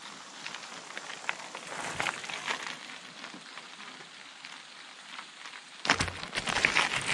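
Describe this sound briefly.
Wind buffeting an action camera's microphone during a mountain-bike ride.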